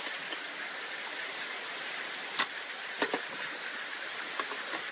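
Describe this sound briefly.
Pencil and metal square at work on pine boards.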